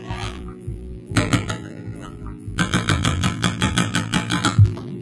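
A metal utensil clicking against the inside of a stainless steel saucepan as a sauce is stirred fast: a few clicks, then about two seconds of quick, even clicking, around eight a second.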